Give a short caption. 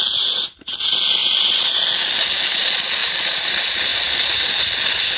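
Small handheld steam cleaner blowing a jet of steam from its nozzle.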